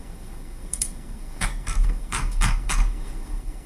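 Computer keyboard and mouse clicks: a single click about a second in, then a quick run of about six clicks through the middle, over a faint low hum.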